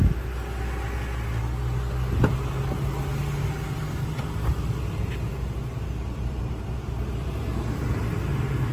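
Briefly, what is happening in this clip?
Ford 6.8-liter V10 gas engine idling with a steady low rumble.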